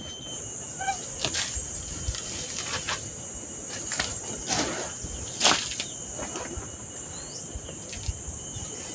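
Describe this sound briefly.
Steady high-pitched insect buzzing of the forest, with footsteps crunching through dry leaves and undergrowth and twigs snapping.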